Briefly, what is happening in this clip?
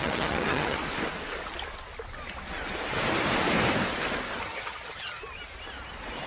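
Ocean surf.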